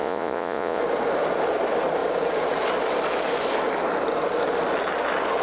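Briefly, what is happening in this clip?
Ruwac single-venturi, air-powered, explosion-proof vacuum running on compressed air: a loud, steady rush of air with a constant tone through it. Its 2-inch hose and wand are sucking up ultra-fine bentonite powder.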